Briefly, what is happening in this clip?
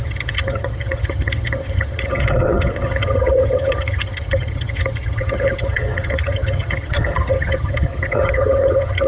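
Underwater ambience heard from a diver's camera: a low rumble of moving water with many faint scattered clicks and a steady hum, swelling a few times.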